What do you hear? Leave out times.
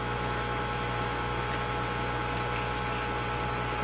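A steady electrical hum throughout.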